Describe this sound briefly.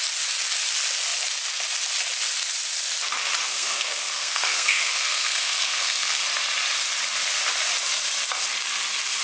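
Fresh bottle gourd leaves and stems sizzling in hot oil in a kadai, with a steady frying hiss, while a wooden spatula stirs them.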